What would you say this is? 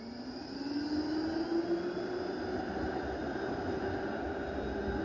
Sound effects > Vehicles
tram sunny 05
motor, sunny, tram